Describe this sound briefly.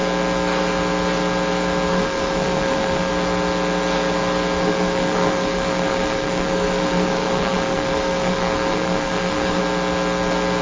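Steady electrical mains hum: a constant low buzz with several overtones over faint hiss.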